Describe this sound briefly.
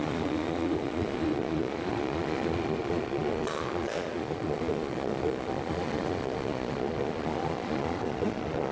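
JR East 251 series Super View Odoriko electric train departing and passing close by: steady wheel and running noise on the rails, with a whine that rises slowly in pitch as it gathers speed.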